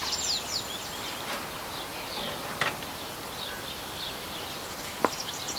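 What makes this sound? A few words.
bird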